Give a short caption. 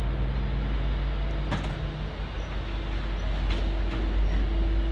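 V/Line N class diesel locomotive running light at low speed, its EMD two-stroke diesel engine giving a steady low drone.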